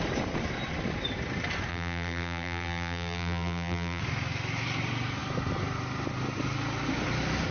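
Yamaha R15 motorcycle's single-cylinder engine running steadily as the bike rides along at low speed, heard from the rider's seat. The low engine hum grows stronger about two and a half seconds in.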